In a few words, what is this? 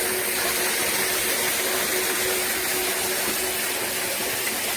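running water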